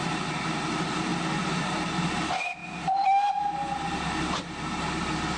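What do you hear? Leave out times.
Great Western prairie tank steam locomotive hissing steadily as steam escapes.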